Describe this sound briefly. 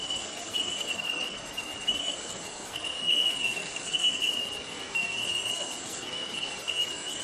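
Wildlife ambience: a continuous high-pitched trill that wavers slightly in pitch.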